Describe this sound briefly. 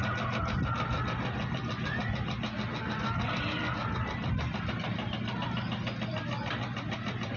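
A steady low hum like a running engine, with occasional soft knocks.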